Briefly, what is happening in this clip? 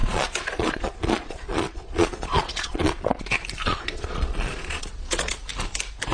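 Crunching and cracking of teeth biting into a block of ice coated in matcha powder, a dense run of sharp cracks one after another.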